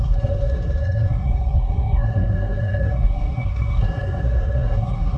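Railway level-crossing warning alarm sounding a steady hi-lo two-tone, each tone held about a second, signalling that a train is approaching. A steady low rumble runs underneath.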